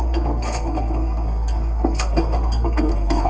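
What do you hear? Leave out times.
Vehicle engine running low and steady as it crawls over a rough stony dirt track, with loose metal on the body and rack rattling and clanking over the bumps.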